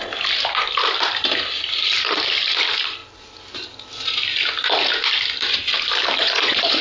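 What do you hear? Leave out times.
Blocks of charcoal being crushed and crumbled by hand into water, giving two long stretches of dense crackling, fizzing and splashing, with a few small clicks before the first.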